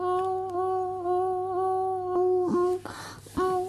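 A child's voice humming one steady note, held for about two and a half seconds, then a breathy rush of air about three seconds in before the hum starts again. The hum imitates a level-crossing warning signal, which elsewhere it sounds in short pulses about twice a second.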